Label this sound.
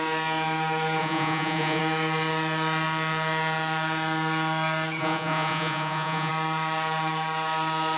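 train horn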